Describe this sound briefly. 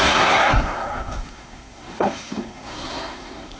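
Workbench handling noise.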